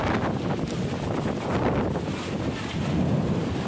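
Storm wind buffeting a phone's microphone: a loud, steady, rumbling rush of noise.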